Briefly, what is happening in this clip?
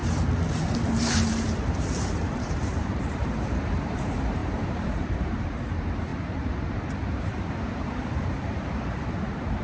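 Steady hum of distant road traffic, with a low rumble that may include wind on the microphone.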